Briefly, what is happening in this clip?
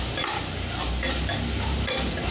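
Metal spoon stirring and scraping in a small steel pan of frying food, with a light sizzle and a few sharp clinks of the spoon against the pan.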